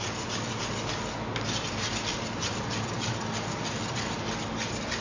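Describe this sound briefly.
Metal spatulas chopping and scraping ice cream mix on a frozen steel cold plate, with frequent sharp clinks and taps of the blades on the metal, over a steady machine hum.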